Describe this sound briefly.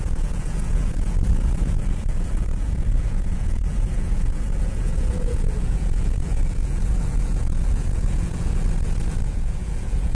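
Steady, very loud low rumble of road and engine noise inside a moving Mercedes-Benz car's cabin at highway speed.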